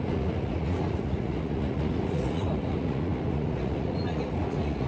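R160 subway car running on the rails, heard from inside the car: a steady low rumble of wheels and traction motors.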